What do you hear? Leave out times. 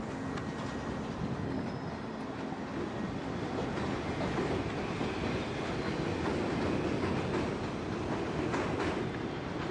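New York City subway train running on steel rails: a steady rumble with the clickety-clack of wheels and faint, thin wheel squeal coming and going.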